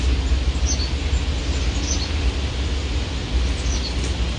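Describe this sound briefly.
Outdoor ambience: small birds chirping in short, repeated high calls over steady low background noise.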